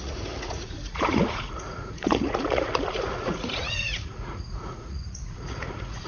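Hooked palomino trout splashing at the surface of a shallow creek as it is played on a fly rod, with two louder splashes about one and two seconds in, over a steady low rumble.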